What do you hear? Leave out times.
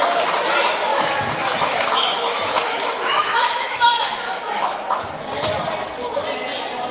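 Volleyballs being hit and bouncing on a hardwood gym floor, short echoing thumps over the steady calling and chatter of players and spectators in a large hall.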